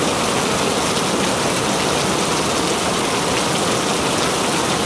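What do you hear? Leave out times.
Continuous rain falling, an even, unbroken hiss that holds steady without letting up.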